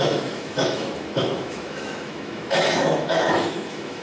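A man coughing in a short fit of about five coughs, the last two, near the end, the loudest.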